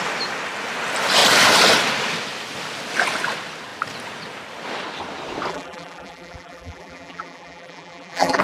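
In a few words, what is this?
waves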